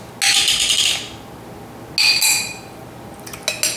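The lid of a glass jar of sweet relish being twisted off with a short gritty scraping rattle, then two sharp knocks and a few light clinks of a utensil against the glass jar.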